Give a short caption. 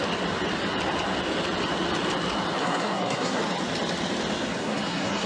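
G-scale model freight cars rolling along garden railway track, heard from aboard the train: a steady rolling rumble with irregular sharp clicks as the wheels pass over rail joints.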